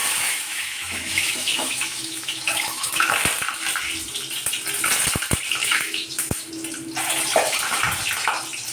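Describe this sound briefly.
Boiled eggs frying in hot oil in a metal kadai: steady sizzling and spattering, with repeated clicks of a metal ladle against the pan.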